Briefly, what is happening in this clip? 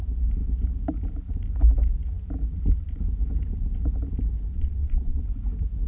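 Muffled low rumble of moving water picked up through a submerged action camera's waterproof housing, with many scattered small clicks and ticks.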